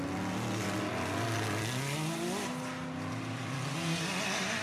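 Off-road race buggy's engine revving hard as it accelerates on a dirt track. The pitch climbs and drops back around the middle, then runs higher and steadier, over a hiss of tyres and flung dirt.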